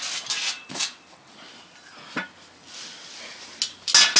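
Metal pan clanging in a quick run of sharp, ringing strikes near the end, after a few faint knocks.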